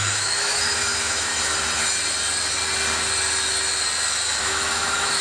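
Circular saw running on a guide rail, cutting lengthwise through a plywood sheet. The sound starts abruptly about a third of half a second in and holds steady as a loud whine with the rasp of the blade in the wood.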